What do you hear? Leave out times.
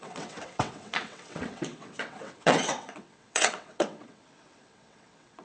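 A snowmobile battery and its cable terminals being fitted by hand: irregular clicks, knocks and rustles of plastic caps and metal parts.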